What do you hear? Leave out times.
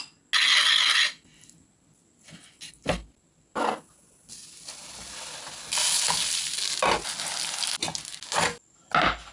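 Close-up food-preparation sounds in quick succession: a knife slicing a lemon on a wooden chopping board, clinks and taps of utensils and dishes, and gloved hands working a wet masala marinade into fish.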